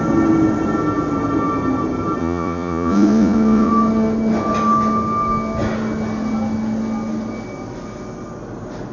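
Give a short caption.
NS Sprinter (SGMm) electric multiple unit arriving and slowing to a stop. Its running noise grows steadily louder, and a whine falls in pitch as it slows.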